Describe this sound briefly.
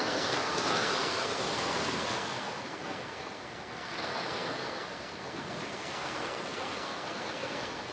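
Surf washing onto a sandy beach, swelling louder now and then.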